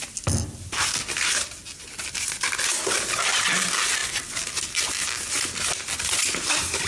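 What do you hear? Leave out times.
Handling noise of latex twisting balloons and their plastic bag.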